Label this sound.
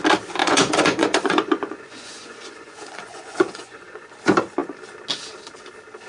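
toy motor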